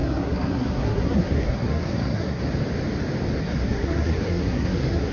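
Steady low rumble and hiss of wind on the microphone with ocean surf behind it, without breaks or sudden sounds.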